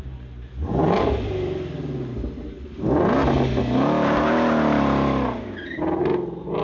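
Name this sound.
car engine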